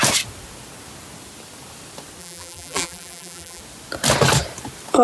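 Handling rustle of a clear plastic binder cash envelope, with a single sharp click about three seconds in from its press-stud fastener being worked, then more rustling.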